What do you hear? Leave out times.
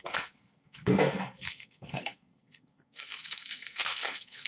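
A 2013-14 Panini Select hockey card hobby box being torn open and its foil packs handled, in irregular bursts of tearing and crinkling.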